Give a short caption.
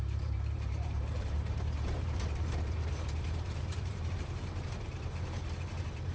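Sports car driving, its engine giving a steady deep rumble with no sharp revs.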